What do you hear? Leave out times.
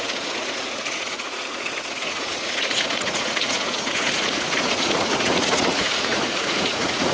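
Mountain bike tyres rolling over a gravel dirt road, a steady crunching, crackling noise mixed with wind on the microphone. A single sharp click.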